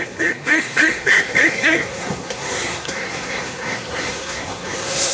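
Ducks quacking: after about half a second of silence, a run of about seven loud quacks roughly a third of a second apart, then fainter quacking carrying on behind.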